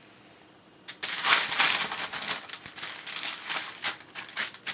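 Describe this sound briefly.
A small Maltese-mix dog scrambling over newspaper and into a fabric dog bed.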